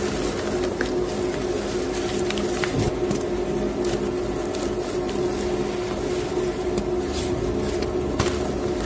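Steady washing machine hum, with scattered soft crackles as wet gym chalk is crumbled and squeezed by hand over water.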